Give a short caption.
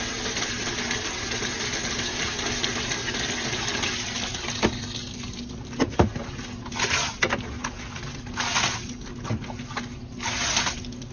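Top-loading high-efficiency washing machine filling: water gushing through the detergent dispenser into the drum over a steady machine hum.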